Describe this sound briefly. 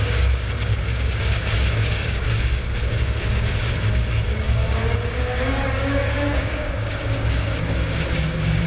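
Mk3 Toyota Supra's turbocharged 1JZ-GTE VVT-i inline-six pulling hard, its pitch rising and falling a few times, with the sound echoing off tunnel walls.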